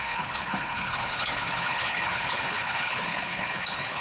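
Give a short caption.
A wire whisk clinking now and then against a stainless steel mixing bowl as slaw is stirred.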